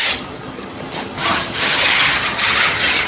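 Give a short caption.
Aerosol spray adhesive can sprayed in three short hissing bursts.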